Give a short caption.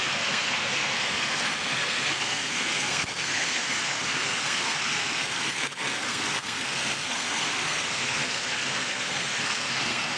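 Heavy downpour of rain.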